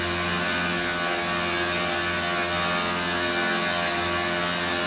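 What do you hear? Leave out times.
Stone CNC machining center's spindle and grinding wheel running steadily as they grind the edge of a stone countertop slab under water coolant; a steady hum with a high whine.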